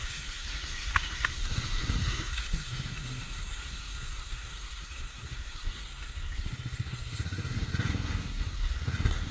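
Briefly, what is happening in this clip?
Motorcycle engine running at low speed over a rough, rocky mountain track. It swells louder a few times, with a few sharp clicks and knocks from the bike and the stones.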